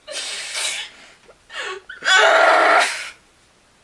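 A young woman's strained, breathy crying noises: a gasping sob early on, a short whimper, then a loud drawn-out strained cry lasting about a second, which sounds constipated.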